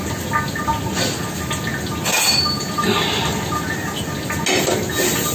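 Steel kitchen utensils clinking and knocking: a few sharp metallic knocks, the loudest about two seconds in and a short cluster near the end.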